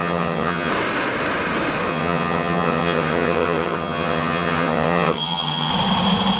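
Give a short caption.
Metal-turning lathe running steadily while turning the tapered flange of a small steel locomotive wheel.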